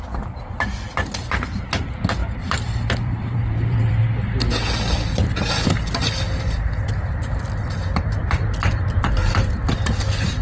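Two runs of sharp blows on wood, two to three a second: about seven early on, then four or five more near the end. A low steady hum sets in about a third of the way through.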